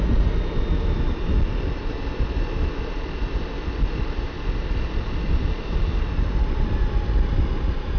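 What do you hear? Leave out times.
Honda VFR750F's V4 engine running at road speed with heavy wind rush.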